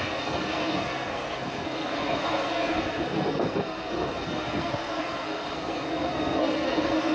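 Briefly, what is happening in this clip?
Airbus A300's twin turbofan engines running as the airliner taxis and turns onto the runway.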